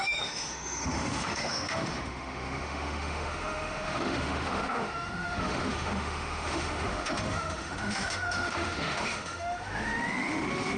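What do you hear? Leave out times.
Garbage truck at work: its engine runs steadily amid repeated clanks and knocks.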